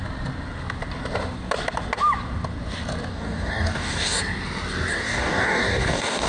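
Skateboard wheels rolling on concrete, with a few sharp clacks of board tails and trucks about one and a half seconds in. A board rolls past closer and louder about five and a half seconds in.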